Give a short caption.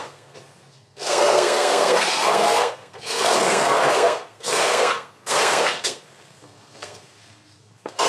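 Razor blade scraping oil paint off a canvas, lifting the dark layer to leave light lines.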